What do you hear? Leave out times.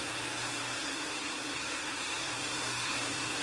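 Hair dryer running steadily.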